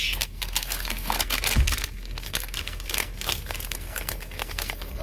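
Packaging crinkling and crackling as it is handled, in irregular rustles over a steady low hum.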